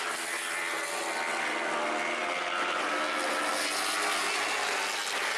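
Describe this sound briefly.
Several racing superbike engines at high revs, their overlapping engine notes making a dense, steady drone.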